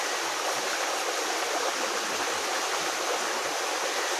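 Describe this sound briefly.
Fast-flowing mountain stream running over rocks and small cascades, a steady even rush of water.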